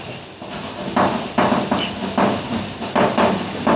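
Chalk writing on a blackboard: a string of short, faint taps and scrapes, one per stroke, starting about a second in.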